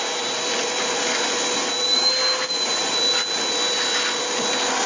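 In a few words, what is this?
vacuum cleaner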